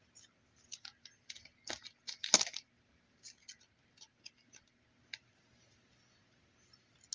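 Trading cards being handled and a card slipped into a plastic sleeve: a series of faint clicks, taps and plastic rustles, the loudest just under two and a half seconds in.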